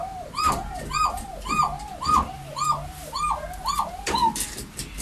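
A dove cooing in a quick rhythmic series: about eight rising-and-falling notes, roughly one every 0.6 s, stopping about four and a half seconds in.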